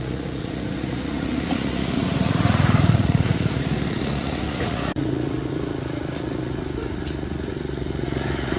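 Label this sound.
engine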